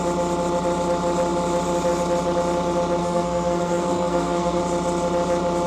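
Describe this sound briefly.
Yanmar diesel engine driving a Mec 2000 vacuum pump, running steadily with a loud whine while the tank sucks up water.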